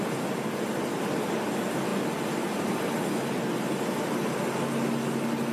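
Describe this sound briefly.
Salt-processing plant machinery running: a loud, steady mechanical din, with a low hum that rises out of it now and then.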